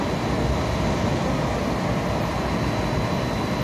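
Steady low rumble and hum at a railway platform, with a faint constant high-pitched whine. No train passes and nothing starts or stops.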